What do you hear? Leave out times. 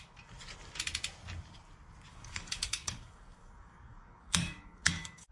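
A hand wrench working the wheel hub's rear mounting bolts: sharp metallic ratchet clicks and tool clanks in scattered bursts, some in quick runs of several clicks.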